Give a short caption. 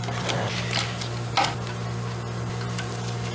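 A few light metallic clicks and ticks as an Allen key works the bolts on a mini bike's brake caliper.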